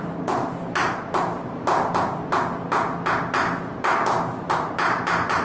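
Chalk tapping and scraping on a chalkboard as words are written: a quick, irregular run of short knocks, about three a second.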